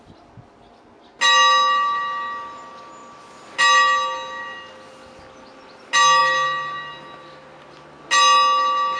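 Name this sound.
bell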